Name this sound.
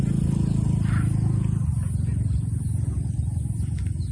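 engine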